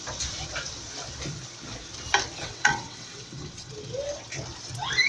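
A spoon stirring soup in a metal pot on the stove, clinking against the pot a few times, over a steady sizzle from the cooking soup.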